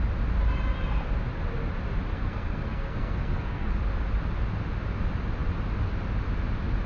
YongJing Park, Taipei City - The park at night
The park at night, Traffic Sound, the sound of Aircraft flying through
Please turn up the volume a little. Binaural recordings, Sony PCM D100+ Soundman OKM II
Zhongshan District, Taipei City, Taiwan, 15 April 2014